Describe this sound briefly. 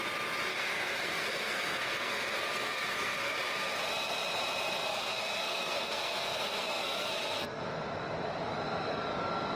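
F-35B Lightning II's Pratt & Whitney F135 jet engine running at ground idle and taxi power: a steady rush with high, steady whining tones. The sound changes abruptly several times.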